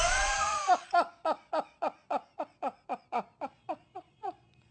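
A man laughing in anguish: a loud drawn-out cry at the start, then a run of short, evenly spaced laughs, about four a second, that die away shortly before the end.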